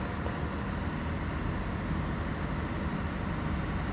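Diesel engine idling steadily, with a faint thin high whine over its low hum.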